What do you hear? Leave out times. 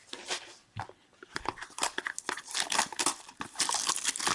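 Plastic wrap and cardboard packaging on a sealed trading-card box being torn and crinkled as the box is unwrapped and opened. The rustling comes in irregular bursts.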